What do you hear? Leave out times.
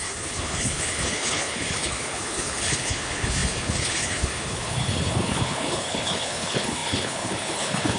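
Gas welding torch flame hissing steadily as it heats and welds a crack in a tractor engine block.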